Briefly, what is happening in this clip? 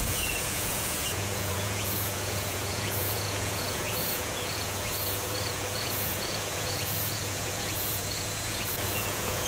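Outdoor chorus of insects buzzing steadily, with short high chirps repeating in pairs and small groups, and a few soft low thumps.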